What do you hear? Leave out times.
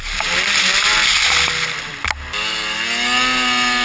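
Snowmobile engine revving up and down under load in deep powder, its pitch rising and falling the whole time.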